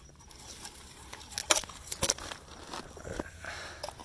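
Dry brush and twigs rustling and crackling as someone moves among the branches of a desert bush, with a few sharp snaps.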